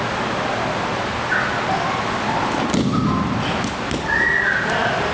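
A judo throw landing: a body hits the mat hard with a heavy thud about two and a half seconds in, followed about a second later by two sharper smacks.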